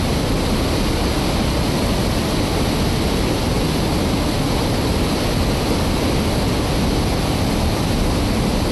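Water discharging through an open dam spillway: a loud, steady rushing, heaviest in the low end.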